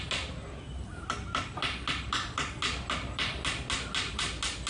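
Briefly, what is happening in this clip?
Knife or machete blade chopping into bamboo in quick, even strokes: a short run of about five, a brief pause.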